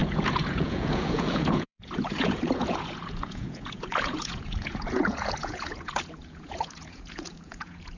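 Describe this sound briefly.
Kayak paddling: a paddle dipping and splashing, with water dripping off the blades.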